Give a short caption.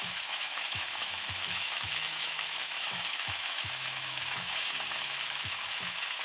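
Flour-dredged beef shanks searing in hot vegetable oil in a stainless steel pan, giving a steady frying sizzle.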